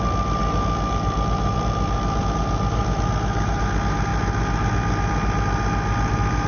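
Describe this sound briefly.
New Holland Fiat 640 diesel tractor engine running steadily under load, driving a wheat thresher off its power take-off, with the thresher turning over continuously.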